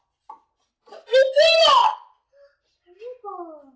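A young child's voice: a loud, high-pitched exclamation lasting under a second, about one and a half seconds in, then a shorter, quieter call with falling pitch near the end.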